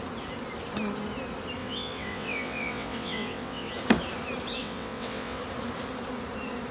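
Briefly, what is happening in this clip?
A mass of honey bees buzzing in a steady hum as a package of bees is shaken out into a hive.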